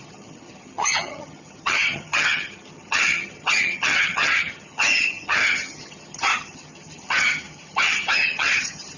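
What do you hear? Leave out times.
A dog barking over and over in short, sharp barks, often two or three in quick succession with brief pauses between.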